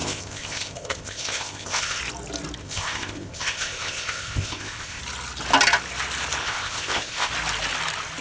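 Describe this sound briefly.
Running water pouring and splashing as fresh spinach leaves are rinsed clean of soil.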